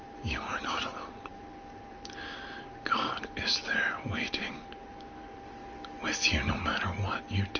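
A man whispering softly in three short phrases, with pauses between them, over a faint steady tone.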